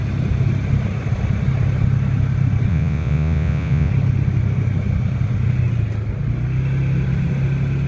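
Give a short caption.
ATV engine running steadily as the machine rides down a dirt trail.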